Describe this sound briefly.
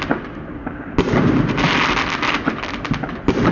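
Many fireworks going off at once: a near-continuous rattle of bangs and crackles from aerial shells.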